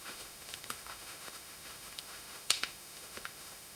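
Paper stickers being handled and tucked into a planner's pocket: faint rustling with a few light clicks, the sharpest a pair of quick ticks about two-thirds of the way through.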